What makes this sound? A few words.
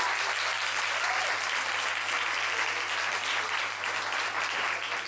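audience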